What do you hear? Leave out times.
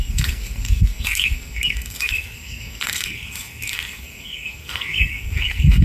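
Chef's knife chopping fresh green onions and coriander on a plastic cutting board: irregular knocks of the blade against the board.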